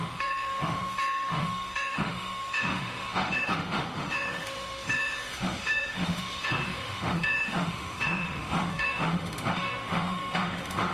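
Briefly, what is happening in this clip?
Two steam locomotives, Norfolk & Western J-class 4-8-4 No. 611 and Baldwin 4-8-0 No. 475, double-heading a train past and working hard: their exhaust chuffs come in a steady beat that grows quicker later on, over a steady high steam hiss. In the last part the coach wheels click over the rail joints.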